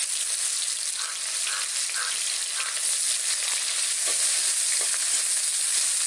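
Chopped onions sizzling loudly in hot oil in a metal kadhai, a steady high hiss, while a slotted metal spatula stirs them through the pan.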